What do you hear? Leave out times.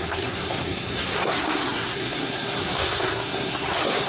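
Pond water sloshing and splashing as a man wades waist-deep and sweeps electrofishing poles through it.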